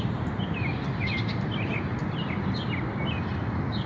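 Steady low outdoor background rumble, with many short high chirps scattered over it, several a second.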